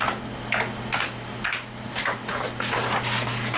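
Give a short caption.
Computer keyboard being typed on.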